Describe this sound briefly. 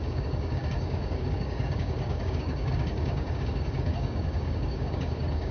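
BNSF diesel-electric locomotive idling steadily, with a deep, even engine note.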